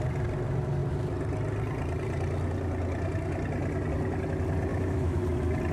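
The engine of a river cargo barge running steadily close by, a low, even engine note with no change in speed.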